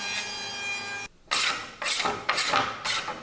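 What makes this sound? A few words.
edgebander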